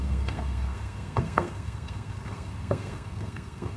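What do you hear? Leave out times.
Wooden spatula stirring a wok of water spinach and fried salmon, scraping and knocking against the pan over a steady sizzle. The knocks come scattered.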